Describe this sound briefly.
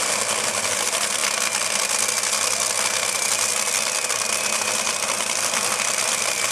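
Two Top Fuel dragsters' supercharged nitromethane V8 engines idling loudly and steadily at the starting line.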